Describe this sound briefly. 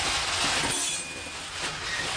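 Loaded open-top coal wagons rolling slowly along the track, their wheels clicking and knocking over rail joints, with faint wheel squeals.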